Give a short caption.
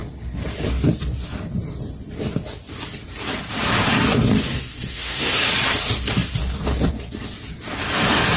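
Soapy sponges squeezed and squished by gloved hands in a basin of thick foamy cleaning solution.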